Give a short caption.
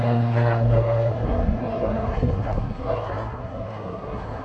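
Boeing CH-47 Chinook's twin T55 turboshaft engines running on the ground with its tandem rotors turning. A steady turbine and rotor noise.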